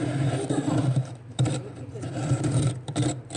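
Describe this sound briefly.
Glass cup scraped along thick, soft freezer frost, a crunchy scraping that packs the frost into the cup.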